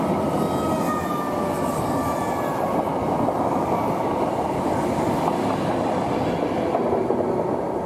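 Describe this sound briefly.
Greater Anglia Class 90-hauled train of Mark 3 coaches passing along the platform, a steady loud rumble and clatter of steel wheels on the rails.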